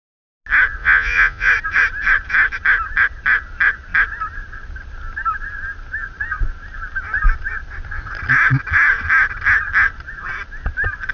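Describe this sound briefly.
A flock of geese honking.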